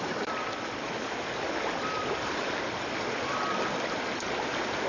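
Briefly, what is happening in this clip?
Steady rushing of a shallow river flowing over stones.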